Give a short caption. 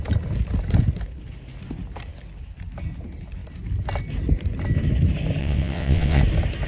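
Bicycle riding over a dirt trail covered in dry leaves: tyres crunching and the bike rattling.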